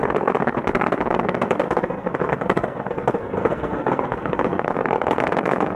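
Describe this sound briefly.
Space Shuttle launch noise from the two solid rocket boosters and three main engines, heard from about three miles away: a loud, continuous rumble shot through with rapid crackling.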